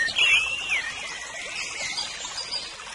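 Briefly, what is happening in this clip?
Small birds chirping and singing over the steady trickle of running water.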